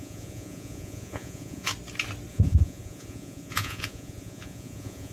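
Smith & Wesson M&P Shield .45 ACP pistol being field stripped by hand: sharp metal clicks and clacks, a dull thump near the middle as a part is set down on the cloth-covered table, then a quick cluster of clicks.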